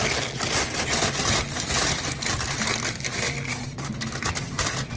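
Rapid, irregular clatter and scraping of cooking work at the stove, over a low steady hum.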